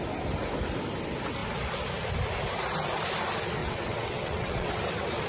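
Sea surf washing in over shallow water, a steady rush that swells about two and a half seconds in as a wave comes through, with wind buffeting the microphone.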